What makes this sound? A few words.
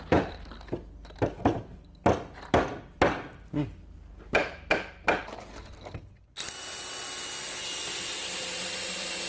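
power drill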